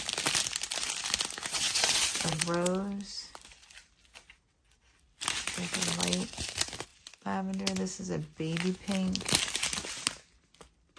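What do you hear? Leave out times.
Clear plastic zip-lock bags of diamond-painting rhinestones crinkling and rustling as they are handled and turned over.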